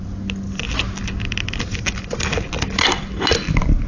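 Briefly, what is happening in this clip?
Small clicks, scrapes and rattles of a motorcycle's stock ignition switch and its key being handled and worked loose from the headlamp bracket.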